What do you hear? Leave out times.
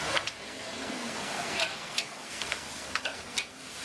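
Stir-frying in a wok over a gas burner: a steady sizzle, with a metal ladle and spatula repeatedly scraping and clanking against the pan.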